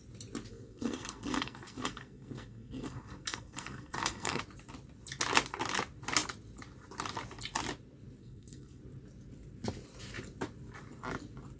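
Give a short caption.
Crisp snack chips being bitten and chewed close to the microphone: irregular clusters of sharp crunches, over a low steady hum.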